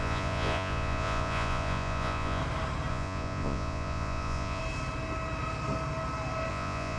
Madeira, airport - observation deck
small jet plane idling on the runaway, making so much noise with its jet engines it basically drowns all other surrounding sounds. passengers on the observation deck are not able to hear the announcements. a TAP flight will land any minute and there is a lot of commotion on the airfield getting ready for handling the incoming flight. The plane lands at some point but still the small jet plane is louder. You can hear the difference after it takes off around 5th minute of the recording.